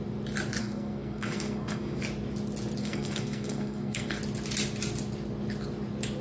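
Fingers picking apart a whole fish on an aluminium-foil-lined tray, with mouth eating sounds: faint, irregular little crinkles and clicks, about a dozen, over a steady low hum.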